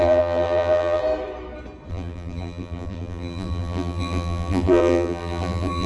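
Amtrak GE P42DC passenger locomotive's multi-note air horn sounding over the low rumble of the train: a long blast that ends about one and a half seconds in, a short blast about four and a half seconds in, and another long blast starting near the end.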